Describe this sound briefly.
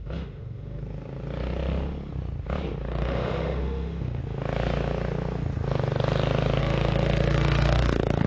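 Motorcycle with a current-model Dore aftermarket exhaust accelerating through the gears, its pitch climbing and dropping back at each shift.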